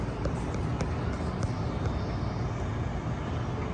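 Steady low background noise of a city at night heard from a high-rise window, with a few light clicks in the first couple of seconds.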